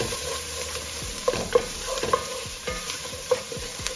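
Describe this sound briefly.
Sliced onions and tomato paste sizzling in hot oil in a granite-coated pot, with a wooden spoon stirring and scraping through them and knocking against the pot now and then, a few knocks sharper than the rest.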